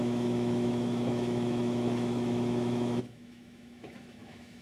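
Residual noise of a high-gain TLP Audio phonostage set at 76 dB gain on a basic power supply without capacitor packs: mains hum with its overtones under a steady rush of hiss, the hum a sign of too little capacitor filtering in the supply. It cuts off suddenly a little under three seconds in as the signal is muted.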